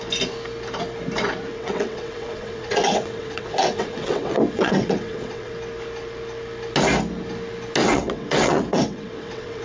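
Hand-chopping a mortise: a chisel struck with the back of a hatchet head, giving sharp wooden knocks. A few lighter taps come in the first half, then a run of harder strikes from about six and a half seconds in, roughly two a second.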